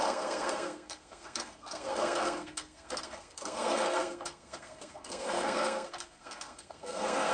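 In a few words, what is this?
lawn mower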